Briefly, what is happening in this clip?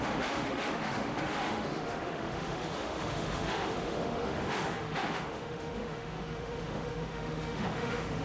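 Sumitomo SH210 hydraulic excavator working, its engine and hydraulics droning steadily under load, with repeated scraping and clanking as the steel bucket digs into soil and stones.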